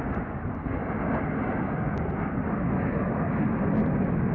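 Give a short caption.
Aircraft engine noise at an air show: a loud, steady rush that grows gradually louder as the plane comes closer.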